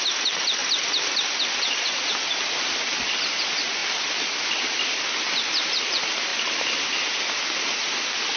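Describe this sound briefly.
Steady patter of rain on forest foliage.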